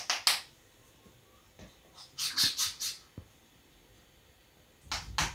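African grey parrot making quiet runs of three or four quick, sharp clicks, three times over.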